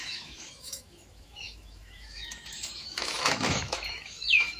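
Birds chirping, with a run of short downward-sliding calls near the end. About three seconds in there is a brief louder rustling swish.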